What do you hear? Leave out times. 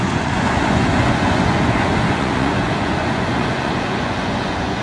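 Ocean surf washing onto a beach, a steady rushing noise with wind mixed in.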